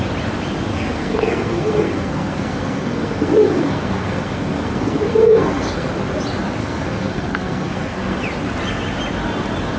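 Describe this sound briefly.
Pigeons cooing.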